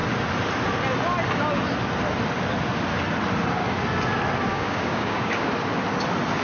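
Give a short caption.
Steady city street traffic noise: cars running and passing on a busy road, a constant din.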